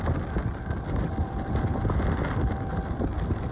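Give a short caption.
Low, steady jet engine noise from an Airbus A320neo's CFM LEAP-1A turbofans at climb thrust, heard from the ground as the airliner climbs away, with crackles and wind buffeting on the microphone.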